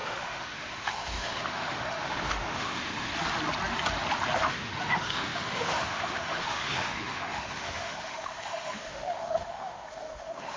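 River water flowing and trickling: a steady, even rush of current.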